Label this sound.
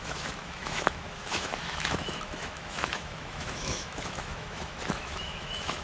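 footsteps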